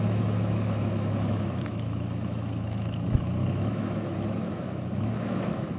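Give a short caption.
Diesel engine of a Dieci telehandler running steadily as it lifts straw bales.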